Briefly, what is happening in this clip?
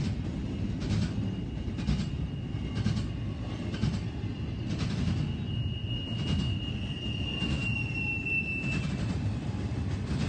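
Double-stack intermodal train's well cars rolling past with a steady rumble and regular clicking of wheels over the rail joints.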